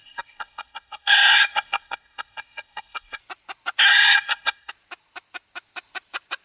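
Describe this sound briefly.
Red junglefowl hen calling.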